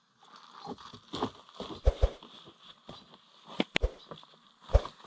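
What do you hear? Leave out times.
Cassava sticks frying in a pan of hot oil on a wood-fired stove.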